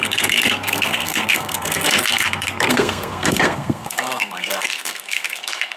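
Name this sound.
keys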